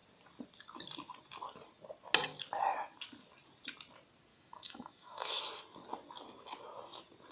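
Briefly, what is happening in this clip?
Close-up chewing and slurping of noodles.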